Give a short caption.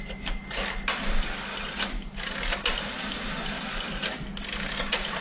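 Relays and crossbar switches of a Tesla UK11 crossbar telephone exchange clicking and clattering irregularly as the exchange sets up calls, over a steady low hum.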